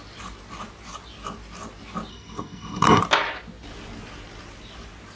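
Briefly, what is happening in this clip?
Screwdriver turning a small screw out of a hand-cranked grinder's cast metal gear cover.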